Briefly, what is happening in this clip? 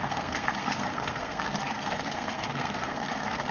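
Pot of water with onions and peanuts boiling on an induction cooktop: a steady bubbling hiss with fine crackle.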